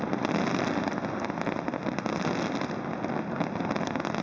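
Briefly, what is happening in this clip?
Massed aerial fireworks heard from a distance, the many bursts merging into one continuous, steady rumble without separate bangs.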